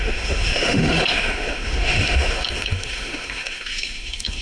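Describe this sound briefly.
Muffled underwater sound picked up by an action camera held below the sea surface: a steady hiss with water gurgling, swelling at times and broken by scattered knocks.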